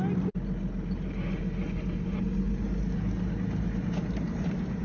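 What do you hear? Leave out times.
Steady engine and road drone of a 60 Series Toyota LandCruiser driving on a snowy, icy mountain road, heard from inside the cabin.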